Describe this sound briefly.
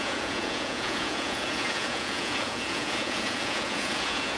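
Freight locomotives' Nathan K3LA air horn sounding a series of blasts for a grade crossing.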